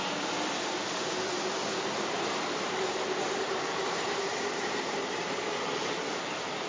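Keihan 1000 series electric train running along the station platform, its cars going by with steady wheel-and-motor running noise and a faint motor tone.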